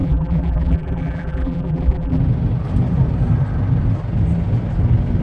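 Steady low rumble of a vehicle's engine and road noise, heard from inside the cabin while moving in slow traffic.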